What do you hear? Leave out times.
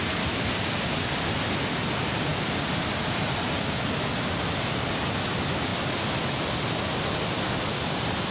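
Muddy mountain river in flash flood, steady loud rushing of the torrent.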